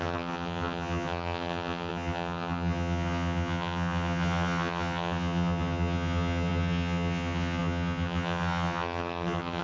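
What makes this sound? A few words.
ocean waves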